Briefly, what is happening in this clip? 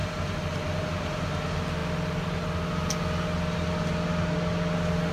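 Steady low machinery drone.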